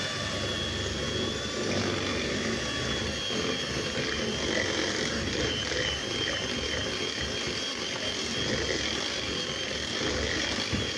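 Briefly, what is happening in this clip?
Electric hand mixer running steadily, its beaters whisking cake batter in a stainless steel bowl to a soft consistency.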